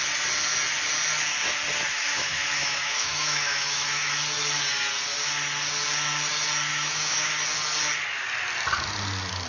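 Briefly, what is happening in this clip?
A 4.5-inch angle grinder with a 40-grit flap disc starting up.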